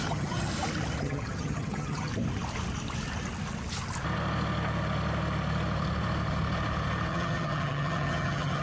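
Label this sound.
tractor engine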